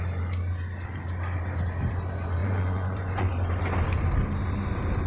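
Sinotruk Howo truck's diesel engine idling, heard from inside the cab as a steady low hum, with a few sharp clicks.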